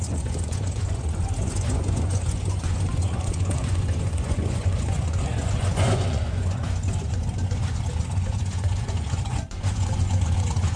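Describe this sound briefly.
Drag-racing car engine running loudly and steadily at the starting line, a deep continuous noise with no break.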